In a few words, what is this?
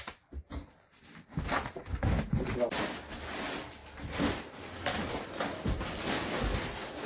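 drill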